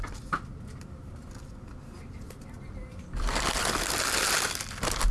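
A few faint taps of cards being handled, then, about three seconds in, loud crinkling and rustling close to the microphone as empty trading-card pack wrappers are gathered up and crumpled.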